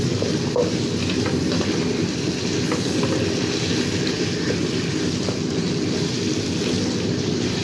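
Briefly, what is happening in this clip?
Chicken pieces and spice masala sizzling in oil in a pan while a spatula stirs and scrapes them around.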